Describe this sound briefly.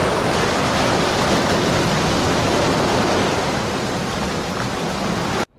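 Surf on a sandy beach.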